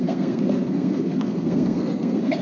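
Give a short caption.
Steady cabin noise of an Airbus A320-family jet airliner in cruise, the engine and airflow drone heard from a window seat.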